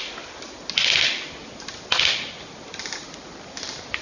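Airsoft electric rifle firing three short bursts of rapid clicking shots, about a second apart, followed by a few fainter clicks.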